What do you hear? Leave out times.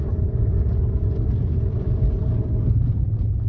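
Car driving on an unpaved dirt road: a steady low rumble of engine and tyres on the rough surface.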